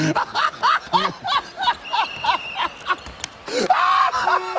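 Men laughing hard in rapid, rhythmic 'ha-ha' bursts, rising to a louder shriek of laughter about three and a half seconds in. A few steady held tones come in during the second half.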